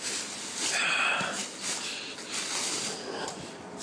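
Plastic bubble wrap rustling and crinkling as it is handled, in several soft swells, the loudest about a second in.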